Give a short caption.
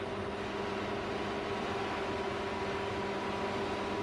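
A drone's propellers humming steadily, several constant tones over an even whir that does not change.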